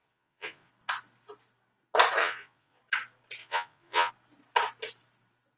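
Hard plastic parts of a Nerf Hail-Fire blaster clicking and knocking together as the ammo clip piece is handled and fitted, about a dozen short sharp sounds at uneven intervals, over a faint steady low hum.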